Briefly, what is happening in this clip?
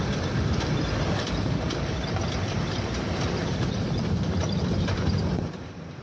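Steady running noise of a moving road vehicle.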